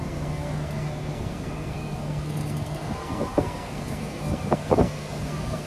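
Steady low hum of a cruise ship's machinery and ventilation on the open top deck, with wind on the microphone. About halfway through come three short thumps.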